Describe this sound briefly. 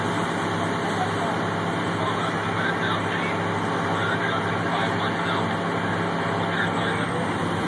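Fire engines running at a fire scene.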